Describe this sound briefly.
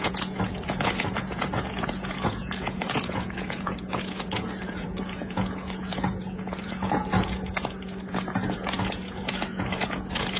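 Thick strawberry jam boiling in a speckled enamel pot, popping and spitting in irregular quick clicks as a wooden spoon stirs it, over a steady low hum.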